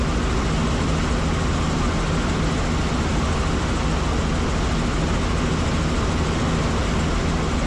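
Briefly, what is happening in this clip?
Helicopter in steady flight: its engine and rotor make a constant loud drone, with a steady low hum under a broad rushing noise.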